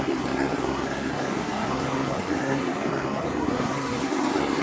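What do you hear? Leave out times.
Outboard motor on a small fishing boat throttling up.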